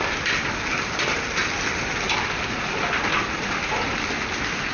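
Steady patter of a hailstorm, rain and hail falling, with a few sharper ticks scattered through it.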